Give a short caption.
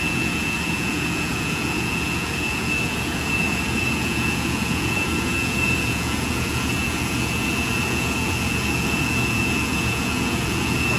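Challenger VM 1300 vertical machining centre running under power: a steady high whine over a constant low mechanical hum and hiss, with no break.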